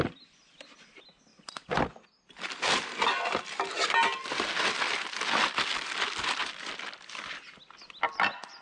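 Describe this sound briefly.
Bags rustling and crinkling as camping gear is rummaged through, with scattered clicks and knocks.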